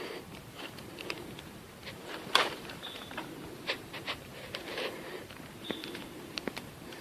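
Footsteps crunching and rustling through dry leaf litter on a dirt forest trail, with irregular clicks and crackles. A short high call repeats every few seconds.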